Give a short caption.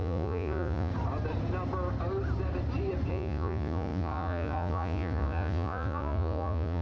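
A pack of dirt late model race cars with GM 602 crate small-block V8 engines running together around the dirt oval, a steady low engine rumble throughout. Voices talk close by over the engines.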